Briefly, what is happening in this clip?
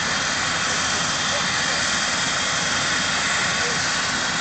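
Eurocopter EC135 rescue helicopter running on the ground, its turbine giving a loud, steady whine over the rush of the rotor.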